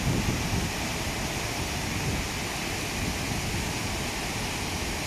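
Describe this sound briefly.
Steady, continuous rushing of the Wachirathan Waterfall, a large cascade of water pouring down a rock face into a pool.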